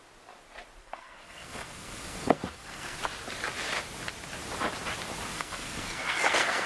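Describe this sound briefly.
Greenhouse plastic sheeting crackling and rustling in uneven bursts as it is handled and spread over a raised bed.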